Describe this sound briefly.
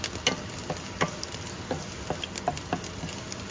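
Sliced ginger sizzling in hot oil in a nonstick frying pan, with a steady hiss and many scattered crackles and pops, stirred now and then with a wooden spatula.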